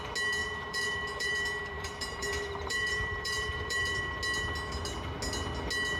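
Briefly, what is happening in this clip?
Electric-bell (denshō-type) level-crossing bell rung by a hammer in a fast, even run of strikes. Its ring is steady throughout.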